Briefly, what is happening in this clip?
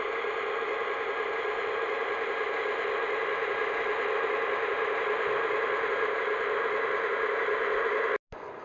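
O-scale model of an Electroputere A-558 diesel locomotive running.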